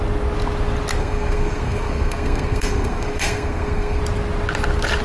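A handful of sharp little clicks and taps of hard plastic as a replica AirPods Pro 2 earbud is handled over its charging case, the case lid is shut and the case is set back into its cardboard box; the loudest click comes about three seconds in.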